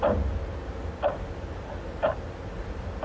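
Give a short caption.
Clock ticking.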